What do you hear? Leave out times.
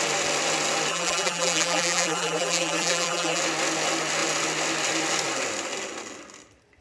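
Countertop electric blender running, churning milk, chocolate and crushed ice into a shake.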